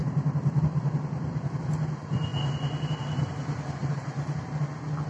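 A motor running with a steady low hum, which dies away near the end.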